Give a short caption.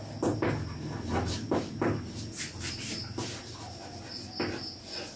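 Chalk writing on a blackboard: faint, short taps and scratches, one per stroke.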